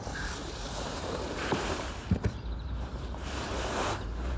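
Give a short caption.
Rustling and shuffling as clothing and heavy boots move against a wooden bench, in short stop-start bursts.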